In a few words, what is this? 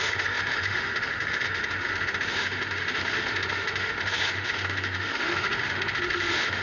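snowmobile engine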